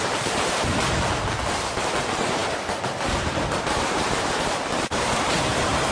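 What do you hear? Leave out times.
Dense, continuous crackle of rapid firecracker and fireworks bangs over crowd noise at a Cuban street festival (parranda).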